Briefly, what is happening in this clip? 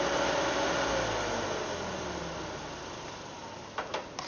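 Tractor engine running at a steady speed.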